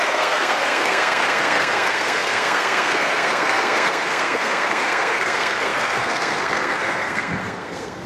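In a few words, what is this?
applause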